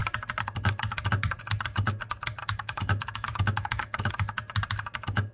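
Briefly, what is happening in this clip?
Fast typing on a Redragon Kumara K552 mechanical keyboard, its clicky switches giving a loud, audible click with each keystroke. The typing comes in runs broken by a few short pauses.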